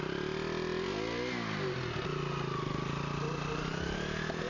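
Motorcycle engine idling, revved once about one and a half seconds in, the pitch rising and falling back.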